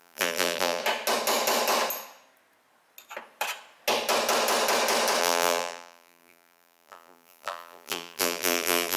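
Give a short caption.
Ball-peen hammer rapidly tapping a steel punch to drive ground-out steel-core rivets through the rear door's sheet metal.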